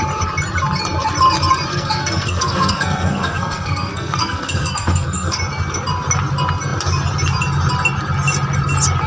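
Small bells on a herd of walking water buffalo jingling irregularly, a scatter of short high ringing notes, over a steady low rumble.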